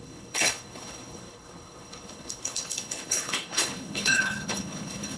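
Packet of dried maesaengi seaweed torn open with a short rip, then small crinkling and clicking as the dried seaweed is shaken out of the packet into a metal mesh strainer. About four seconds in comes a sharp clink with a brief ringing, as the strainer knocks against the glass bowl.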